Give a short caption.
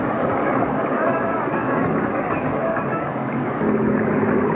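2018 Sea-Doo GTX Limited personal watercraft underway, its engine running with the rush of water and air over the hull.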